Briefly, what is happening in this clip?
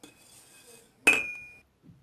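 A wire whisk clicks against the sides of a stainless steel pot while stirring a thick milk pudding.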